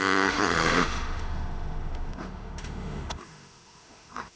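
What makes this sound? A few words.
dirt bike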